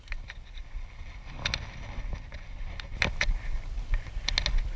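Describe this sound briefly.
Wind rumbling on an action-camera microphone, with scattered rustles and sharp clicks from footsteps on pine straw and handling of a fishing rod.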